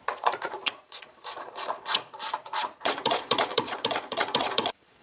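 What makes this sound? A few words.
ratchet wrench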